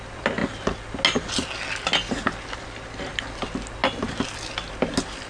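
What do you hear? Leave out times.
Wooden spatula scraping and knocking against an electric cooking pot while stir-frying oysters in batter: a string of irregular short scrapes and clicks.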